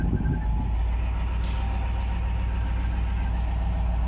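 Hyundai D8AV diesel engine of a 12-wheeler truck idling steadily with a constant low hum.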